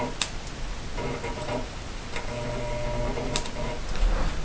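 Antique Ideal electric arc engraving pencil marking a letter on a small plug tap: faint buzzing from the transformer-fed tip in three short stretches as it meets the metal, with a few sharp clicks.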